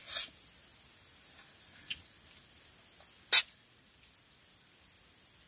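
A cricket trills steadily on one high note in long stretches broken by short pauses. Over it come a short slurp of noodles just after the start and a sharp clink of a fork against a metal bowl about two-thirds of the way through.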